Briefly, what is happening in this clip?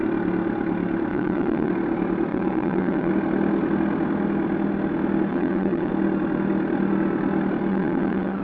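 Heavy bulldozer diesel engine running steadily, with a pulsing low drone.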